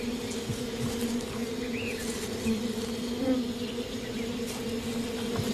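Swarm of honeybees buzzing in a steady, low hum around a beehive that a bear has smashed open; the bees are disturbed and angry.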